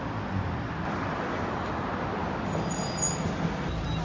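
Street traffic with a city bus engine running; the bus's low engine hum grows stronger near the end, as the bus is boarded.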